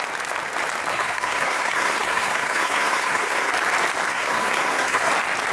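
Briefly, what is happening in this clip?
A large audience applauding steadily. A high whistle from the crowd rises and holds.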